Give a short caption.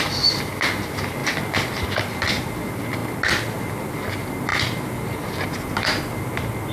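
Deck of tarot cards shuffled by hand: a string of irregular soft clicks and slaps as the cards riffle and knock together, with four sharper snaps among them.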